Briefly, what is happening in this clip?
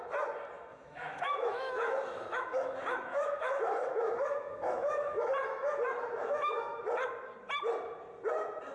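Several dogs barking over one another in rough play, almost without pause.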